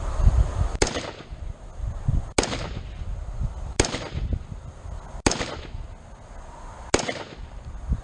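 Springfield Saint Edge AR-15 rifle firing five single shots of 5.56 ammunition at a slow, even pace, about one every second and a half. Each sharp crack is followed by a short echo.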